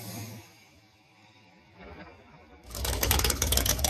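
Drag race car pulling away at full throttle after passing, its engine note fading into the distance. About three seconds in it gives way to the loud, low idle of another race car close by.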